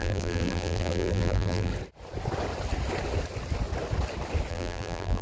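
Wind buffeting the microphone over small sea waves washing against breakwater rocks, a steady low rumble and hiss that cuts out briefly about one and a half seconds in.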